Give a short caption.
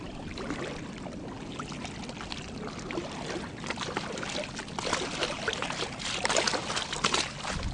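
River water lapping and trickling at the edge of the bank, with scattered small clicks and rustles from handling a spinning rod and reel.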